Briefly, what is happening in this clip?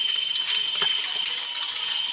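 Rotary floor buffer running across a sanded Douglas fir floor: a steady motor whine over the hiss of its pad scrubbing the wood.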